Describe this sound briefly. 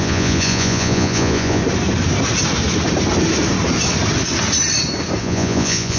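Norfolk Southern freight train of covered hoppers and tank cars rolling past steadily, steel wheels clattering over the rail joints. High-pitched wheel squeals come and go throughout.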